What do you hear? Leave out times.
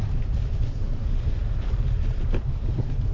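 Wind buffeting the microphone of a camera on a moving bicycle, a loud steady rumble.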